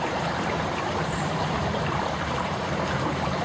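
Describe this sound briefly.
Steady rushing of running water, like a forest stream.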